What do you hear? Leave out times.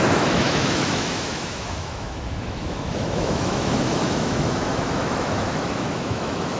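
Ocean surf.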